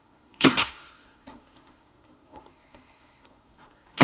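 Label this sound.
nail gun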